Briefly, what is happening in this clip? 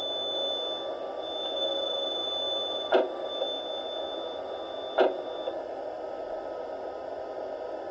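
Sound decoder of an LGB model RhB Ge 6/6 I 'Crocodile' electric locomotive, standing still and playing through its speaker: a steady rushing hum.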